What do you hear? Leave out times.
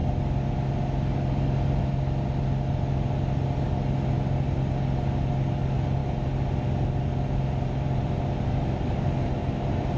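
Light single-engine aircraft's engine and propeller running at a steady cruise, an even, unchanging drone heard from a camera mounted outside the airframe.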